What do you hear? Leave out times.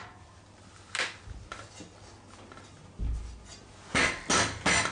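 A Shimano 105 crankset being worked home into the bottom bracket: a couple of single clicks and a dull thump.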